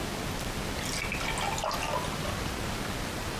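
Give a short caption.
Milk pouring from a carton into a glass, faint gurgling and dripping.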